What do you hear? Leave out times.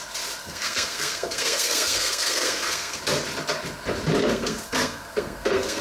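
Kitchen clatter from things being handled at a counter: a handful of scattered knocks and bumps.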